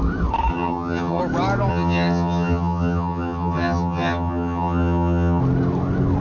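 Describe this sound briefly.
Police cruiser's siren heard from inside the pursuing car.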